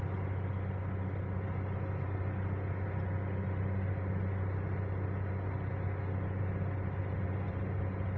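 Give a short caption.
Engine and road noise of a moving vehicle, heard from inside the cab while cruising along a road.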